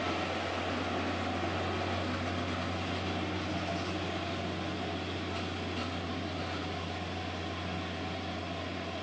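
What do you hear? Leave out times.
Hino Ranger FM 260 JW logging truck's six-cylinder diesel engine running steadily under load as the loaded truck pulls up a grade, a loud, deep, steady drone.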